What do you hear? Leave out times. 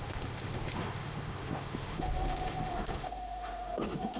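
Wood fire crackling under a cast-iron pan on a clay hearth.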